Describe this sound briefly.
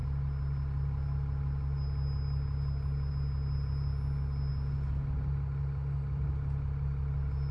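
Double-decker bus engine heard from the upper deck, first idling steadily.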